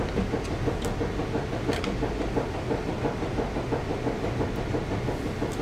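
Steady low room rumble with a few faint light clicks from trading cards and their packaging being handled.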